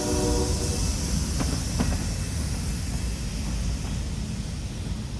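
Empty covered hopper cars of a freight train rolling past and away on steel wheels, with a pitched wheel squeal that stops about half a second in and a couple of clicks over the rail joints. The rumble and rolling hiss slowly fade as the last car moves off.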